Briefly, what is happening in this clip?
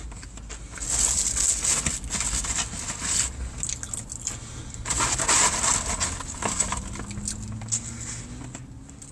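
Close-up chewing and crunching of crispy fried chicken. The crisp crackling comes in several loud bursts, with quieter stretches between.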